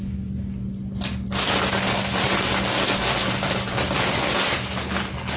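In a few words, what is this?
chip bag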